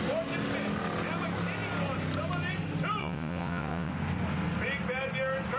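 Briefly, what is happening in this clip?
Race car engines running at speed on the track, a steady drone that holds through the whole stretch.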